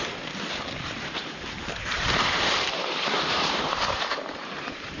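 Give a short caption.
Skis hissing and scraping through soft snow in surges as each turn bites, with wind buffeting the microphone underneath.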